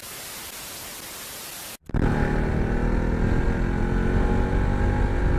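A flat, even hiss that cuts off abruptly about two seconds in. Then a Bajaj Pulsar NS200's single-cylinder engine runs loudly and steadily as the motorcycle is ridden.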